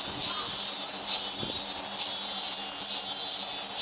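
A steady, high-pitched chorus of insects.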